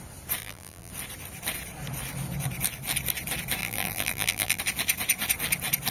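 Ferro rod being struck with a scraper to throw sparks onto sisal tinder: short, sharp scraping strokes, a few spaced ones at first, then a quick run of several a second from about halfway on.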